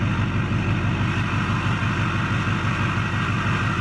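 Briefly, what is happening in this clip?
LBZ Duramax 6.6-litre V8 turbodiesel being started.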